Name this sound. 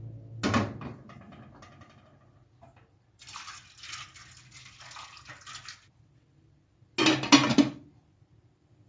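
pouring water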